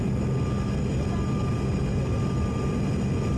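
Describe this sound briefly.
Steady cabin noise inside a Bombardier CRJ-900LR jetliner on descent: a constant deep rush of airflow and the rear-mounted General Electric CF34 turbofan engines, with a thin steady whine above it.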